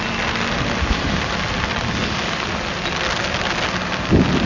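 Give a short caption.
Steady rain falling and pattering on surfaces.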